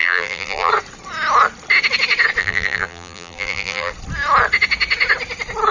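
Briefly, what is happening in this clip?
Green water frogs croaking in chorus: many short rattling croaks, one after another and overlapping, with few gaps. A few low thuds sound under the calls.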